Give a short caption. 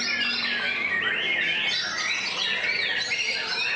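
Several caged white-rumped shamas singing at once: a dense, unbroken stream of quick, overlapping whistled phrases.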